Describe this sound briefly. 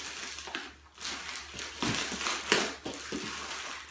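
Plastic shrink wrap crinkling and tearing in irregular bursts as it is pulled and ripped off a tightly wrapped box.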